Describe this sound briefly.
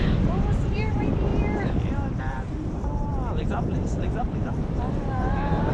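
Wind buffeting the camera microphone as the tandem paraglider flies: a steady, loud low rumble of rushing air.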